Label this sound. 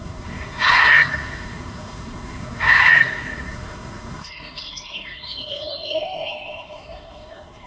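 guineafowl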